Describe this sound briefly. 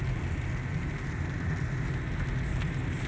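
Car cabin sound while driving: steady engine and road rumble, with light rain ticking on the windshield and roof.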